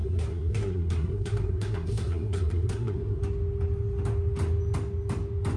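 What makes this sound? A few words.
metalworking machine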